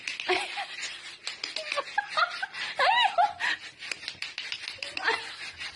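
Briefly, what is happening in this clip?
A kitten's claws clicking in quick irregular taps on a hard floor as it walks.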